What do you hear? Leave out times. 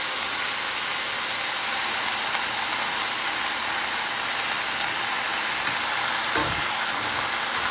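Bok choy sizzling as it stir-fries in a pan, a steady hiss.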